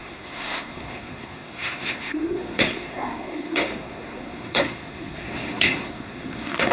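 Soft dough patted and slapped between the palms as it is shaped into a ball, a sharp pat about once a second, six times.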